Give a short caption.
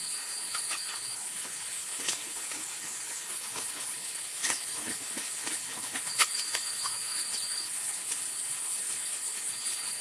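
Cooked crab shells cracking and snapping as they are picked apart by hand, in scattered sharp clicks.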